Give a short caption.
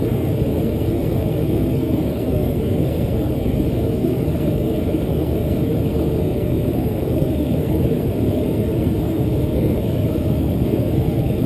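The Boeing 747-400's General Electric CF6-80C2 turbofans running at low power, heard from inside the cabin as a steady low rumble.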